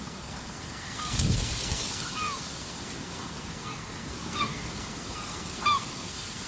Binckhorst, L' Aia, Paesi Bassi - Bushes and seagulls singing
Bushes and seagulls having fun in the wind. No cars going by, and that is nice for this time. I used a Zoom H2n as recorder and microphone.
Nederland, European Union, 23 March 2013